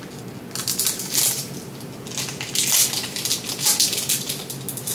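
Wrapper of a 2008 Upper Deck Rookie Threads card pack being torn open and crinkled by hand: faint, scattered crinkles and rips, the loudest about three seconds in.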